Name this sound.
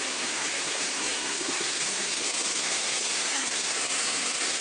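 waterfall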